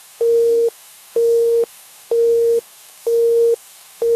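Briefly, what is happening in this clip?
Isochronic tone.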